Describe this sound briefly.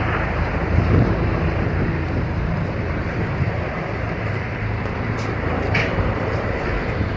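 Strong wind buffeting the phone's microphone, a steady rushing noise.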